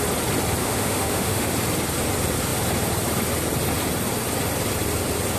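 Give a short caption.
Miniature-railway class 31 locomotive running along the track, heard from the cab as a steady running noise.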